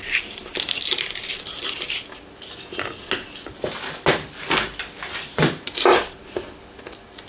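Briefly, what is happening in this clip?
Chef's knife cutting bell peppers on a wooden chopping board: irregular sharp knocks of the blade against the board, with pieces dropped into a stainless steel bowl.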